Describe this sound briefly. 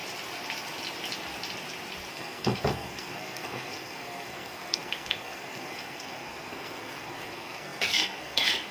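Chopped onion, garlic and chili hitting hot oil in a wok: after a steady hiss.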